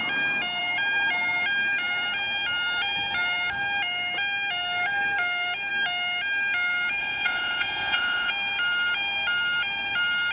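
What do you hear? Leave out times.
Yodalarm YO5 level crossing alarm sounding continuously, switching rapidly back and forth between two pitches. It is the warning that the crossing has activated for an approaching train.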